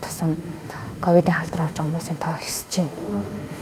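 Speech only: a woman speaking Mongolian in an interview.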